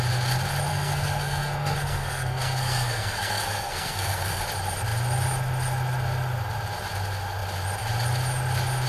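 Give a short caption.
Ford Mustang's engine running on the move, its note stepping up and down with the throttle, heard through wind rushing over the hood-mounted camera in its protective case.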